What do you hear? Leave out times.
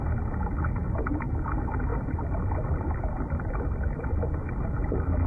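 Shallow river water running over a rocky bed: a steady, muffled rush with many small trickles and splashes.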